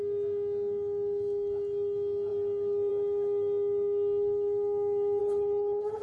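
Conch shell (shankha) blown in one long, steady note, sounded for a ceremonial lamp lighting; the note lifts slightly and stops about six seconds in.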